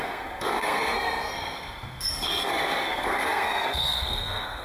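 Squash rally in a reverberant court: several sharp hits of the rubber ball off rackets and walls, about one every second or so, with short high squeaks from shoes on the wooden floor.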